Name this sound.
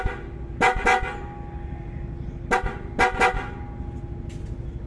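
car horn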